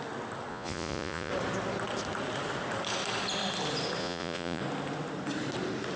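Table tennis rally: the ball clicks off the bats and the table, with a sharp, loud hit about half a second in followed by a string of lighter ticks.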